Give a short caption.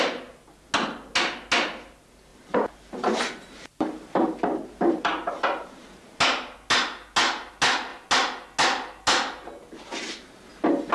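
A cooper's hammer striking a hoop driver to drive the hoops down on a wooden barrel.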